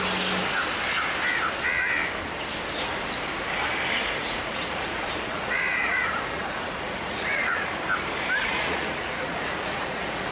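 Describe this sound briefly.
Birds calling outdoors.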